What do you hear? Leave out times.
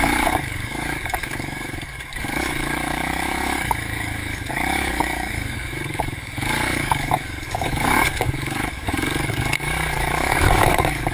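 Dirt bike engine running as the bike is ridden along a rough trail, revving up and dropping back with the throttle, with clattering knocks from the bike jolting over bumps.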